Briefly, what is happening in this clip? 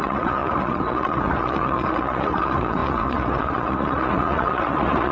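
Steady wind rushing over the microphone of a camera riding on a moving bicycle, with the bicycle's tyres rolling on asphalt.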